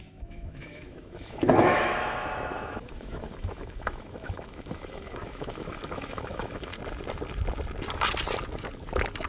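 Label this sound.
boiling pot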